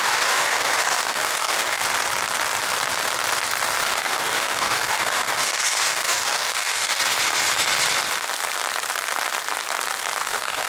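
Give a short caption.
An Airbus A400M's four turboprop engines heard through steady rain hiss.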